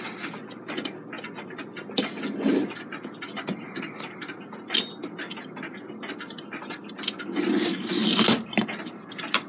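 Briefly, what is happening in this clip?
Brass clock movement being handled and fitted together: light metallic clicks and taps of plates and wheel pivots.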